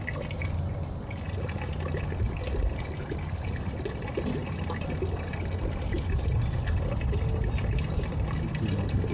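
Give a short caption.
Water trickling and splashing from a homemade water ram pump into a drum, with a few faint knocks. There is no steady valve rhythm: the pump is not cycling on its own.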